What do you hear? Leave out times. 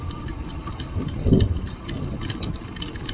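Bicycle rolling over cobblestones.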